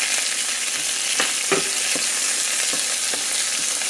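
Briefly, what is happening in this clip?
Dried red chiles, tomato, onion and garlic sizzling as they brown in a little hot oil in a nonstick frying pan.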